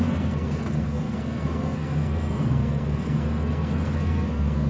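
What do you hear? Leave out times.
Cabin sound of a 2001 Gillig Phantom transit bus at freeway speed: its Cummins ISM diesel and road noise run steadily.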